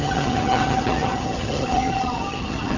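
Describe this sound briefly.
Walt Disney World Railroad's narrow-gauge steam train heard from aboard a passenger car, running steadily along the track with a steady rolling rumble. A thin high squeal comes and goes several times.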